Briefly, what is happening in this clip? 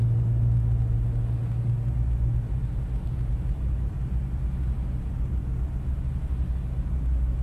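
Piano playing deep bass notes held with the sustain pedal.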